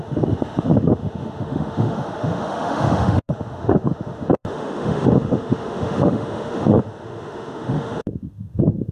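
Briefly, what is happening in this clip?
Wind gusting on the microphone over the hiss of sea surf breaking on rocks below a cliff, with irregular low buffeting.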